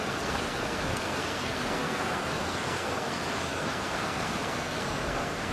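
Steady rush of river water churning into whitewater below a concrete dam.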